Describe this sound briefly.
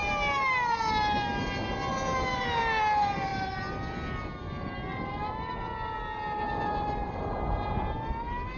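Several Q40 pylon-racing model airplanes, their small two-stroke glow engines screaming at full throttle, the pitches sweeping up and down and crossing as the planes fly past.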